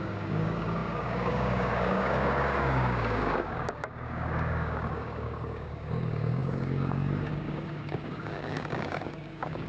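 Off-road vehicle engine running under way, its revs dropping a few seconds in, climbing again around six seconds, then easing off. A rushing noise lies over it for the first four seconds, and a couple of sharp knocks come at about four seconds.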